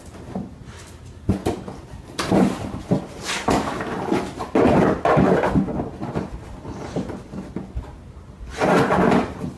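A schnauzer pawing, nosing and biting at a cardboard box, scraping and rustling the cardboard and knocking the box about, in three spells with quieter pauses between.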